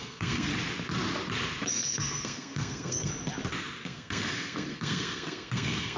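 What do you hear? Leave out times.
Basketball dribbled on a hardwood gym floor.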